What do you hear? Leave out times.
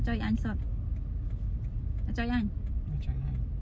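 A woman's voice in short phrases, over the steady low rumble inside a car.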